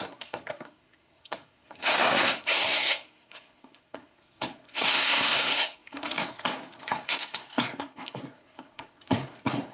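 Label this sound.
cordless drill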